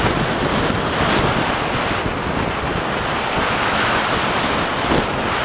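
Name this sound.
wind noise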